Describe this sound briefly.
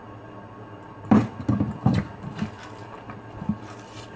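Hands mixing and squeezing rice in a stainless steel bowl: soft squishing with scattered knocks against the metal bowl.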